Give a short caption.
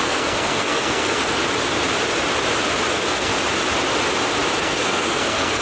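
Mountain waterfall cascading over rock ledges into a pool: a steady, unbroken rush of falling water.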